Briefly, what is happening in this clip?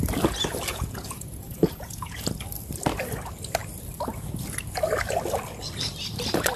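Kayak paddle strokes on an inflatable kayak: irregular splashes and sloshing as the blades dip, water trickling off them, and occasional light knocks against the hull, over a steady low rumble.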